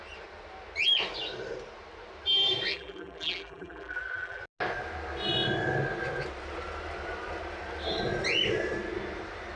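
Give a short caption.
A small flock of budgerigars chattering, with many short, sharp chirps and squeaky calls coming irregularly.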